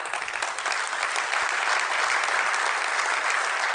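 Audience applauding: dense, steady clapping from many hands that breaks out suddenly.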